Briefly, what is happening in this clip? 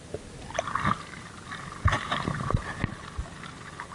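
A brief underwater gurgle.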